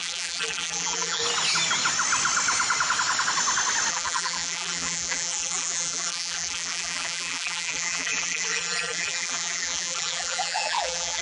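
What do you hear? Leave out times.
Outdoor nature ambience: birds calling and trilling over a steady chorus of insects.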